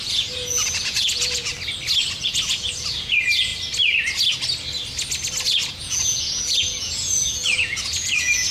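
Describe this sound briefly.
Spring dawn chorus of many songbirds.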